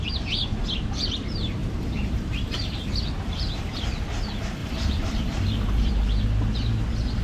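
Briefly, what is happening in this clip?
Small birds chirping in quick, short high notes, many in a row, over a steady low outdoor rumble.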